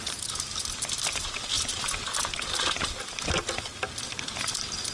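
Mountain bike rolling down a loose dirt and gravel trail: tyres crunching over stones and the bike rattling, heard as many irregular ticks over a low rumble.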